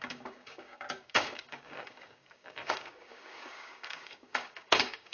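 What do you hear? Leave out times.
Front panel of a PC tower case being pulled off by hand: a run of irregular plastic clicks and knocks as the housing pops loose.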